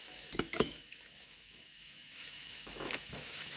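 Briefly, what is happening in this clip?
Kitchen dishes and utensils knocking and clinking now and then.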